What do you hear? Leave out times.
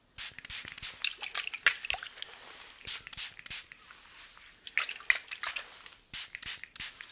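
Spray bottle worked close to the microphone: a series of short hissing sprays with clicks and crackles between them.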